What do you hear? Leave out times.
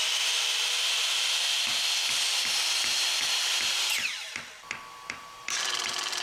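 A handheld electric power tool working ABS plastic. It spins up with a rising whine and runs steadily.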